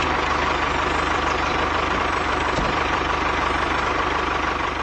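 Tractor engine running steadily with an even, fast pulse, beginning to fade just at the end.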